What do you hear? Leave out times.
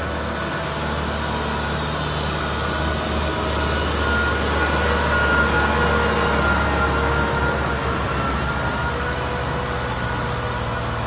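Farm tractor's diesel engine running steadily under load as it drags a rear tiller through deep flooded paddy mud, with a steady whine over the low drone.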